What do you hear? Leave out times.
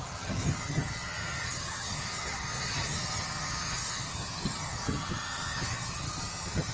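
Electric hair clippers running with a steady buzz during a haircut, with scattered sharp clicks now and then.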